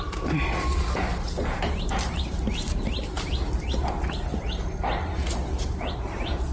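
A small bird chirping steadily, one short rising note about three times a second, with leaves rustling now and then as bean vines on a trellis are handled.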